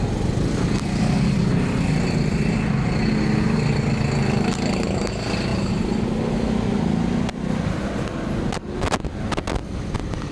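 A motor vehicle engine running steadily with a low hum, which stops abruptly about seven and a half seconds in. A few sharp knocks follow near the end.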